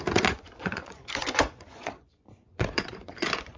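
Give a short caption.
Hard plastic toy tool-kit pieces and their moulded plastic packaging being handled close to the microphone: a busy run of clicks, rattles and clatters.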